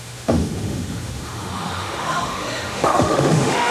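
A bowling ball is laid onto the wooden lane about half a second in and rolls down it, then crashes into the pins for a strike about three seconds in. The crowd cheers as the ball nears the pins and after the hit.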